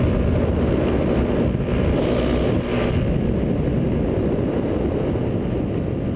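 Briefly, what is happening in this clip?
Paramotor's Miniplane Top 80 single-cylinder two-stroke engine and propeller running steadily in flight, a dense drone heard from the pilot's seat.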